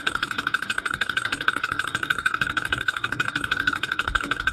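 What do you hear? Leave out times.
Small two-cylinder model Stirling engine running at speed: a rapid, even mechanical rattle from its pistons and crank, too fast to count.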